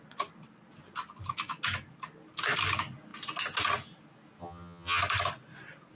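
Typing on a computer keyboard: several short bursts of keystrokes with brief pauses between them.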